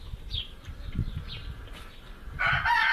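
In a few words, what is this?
rooster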